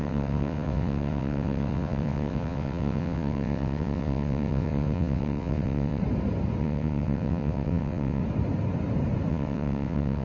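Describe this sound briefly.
Ocean surf breaking offshore and washing up over a flat sand beach among rocks: a steady, continuous rush of waves, heaviest in the low end.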